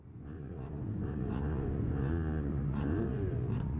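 Several off-road motorcycle engines revving at once, their pitches rising and falling over one another. The sound fades in from silence within the first half second.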